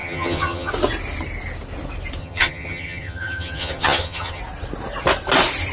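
Broiler chickens clucking and calling, with several sharp clicks and knocks; the loudest knocks come about four and five seconds in.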